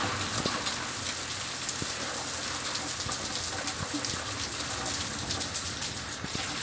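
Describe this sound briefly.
Heavy monsoon rain pouring steadily.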